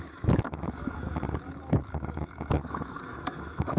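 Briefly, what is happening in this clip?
Mountain bike rolling down a rough, rutted dirt trail, heard close up.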